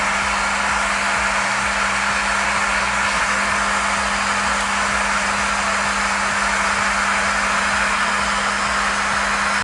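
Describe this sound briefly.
Hair dryer running steadily: a continuous airy rush with a low, even hum underneath.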